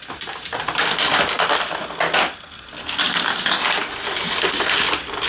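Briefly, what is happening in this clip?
A dog pawing and nosing at a plastic Nina Ottosson treat puzzle: irregular clattering and knocking of the plastic board and its bone-shaped pegs, with a few short pauses.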